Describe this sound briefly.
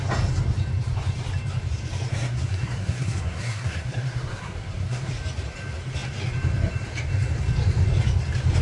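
Coal hopper cars of a freight train rolling past at trackside: a steady low rumble of wheels on rail with clickety-clack over the rail joints and a faint high squeal at times.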